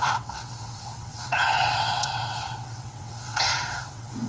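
A few soft, breathy puffs of breath, each short and fading, over a faint steady hum.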